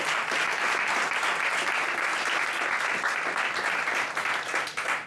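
Small audience applauding: dense hand-clapping that starts to thin out near the end.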